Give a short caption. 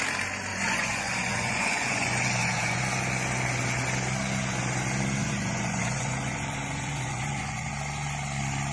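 New Holland T6050 tractor's six-cylinder diesel engine running steadily as the tractor works its front blade, the engine note shifting several times.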